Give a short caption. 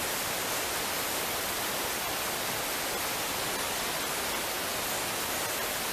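Compressed air from a pancake air compressor hissing out of an air blow gun, blowing dust out of a portable electric heater, in two long blasts.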